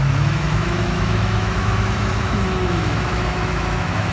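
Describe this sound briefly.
Diesel dump truck's engine running steadily while its hydraulic hoist tips the bed and dumps a load of soil.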